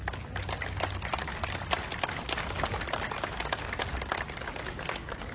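Scattered applause from a small crowd, picking up about half a second in and thinning out near the end, over a low steady rumble.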